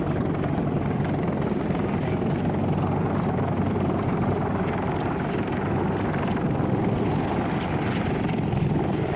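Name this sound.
tiltrotor aircraft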